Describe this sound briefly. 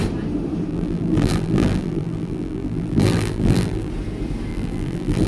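Hong Kong double-decker tram running along its street tracks, heard from the upper deck: a steady low rumble of motor and wheels on rail.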